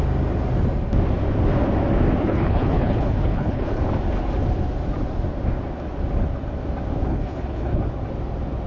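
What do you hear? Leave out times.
1996 Ford Bronco's V8 being driven, a steady mix of engine and road noise.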